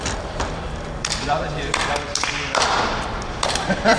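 A few sharp knocks and slaps, about five spread over two and a half seconds, as a gymnast works on a wooden balance beam, with indistinct voices in the background.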